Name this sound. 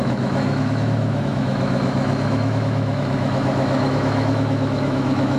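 truck engine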